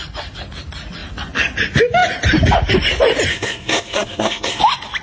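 A person laughing in quick short snickering bursts, starting about one and a half seconds in.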